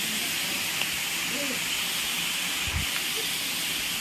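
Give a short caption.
Steady rushing hiss of a small waterfall, with faint distant voices.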